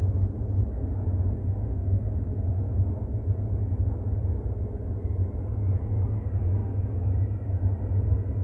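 AS 14 metro train running through a tunnel, heard from inside the car: a steady low rumble, with a faint high whine joining about six seconds in.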